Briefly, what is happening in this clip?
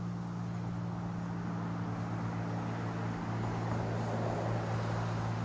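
Cessna 310R twin-engine piston airplane flying overhead: a steady low engine-and-propeller drone that slowly grows louder.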